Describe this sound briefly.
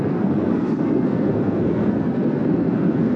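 Steady rush of wind over the microphone and road-bike tyres running on asphalt at about 45–48 km/h, an even low noise without a break.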